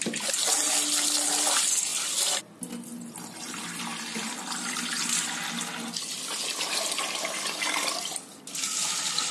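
Tap water running into a stainless steel bowl of kodo millet and rice as the grain is swished by hand to wash it. The tap stops abruptly about two seconds in, the cloudy rinse water splashes as the bowl is tipped out, and the tap runs again near the end.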